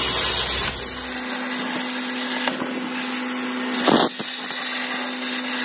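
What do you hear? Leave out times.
A compressed-air metal-cutting torch on steel, its air jet hissing loudly.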